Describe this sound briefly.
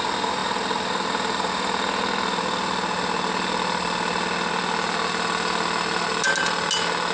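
Engine of a rail maintenance work platform running steadily at idle.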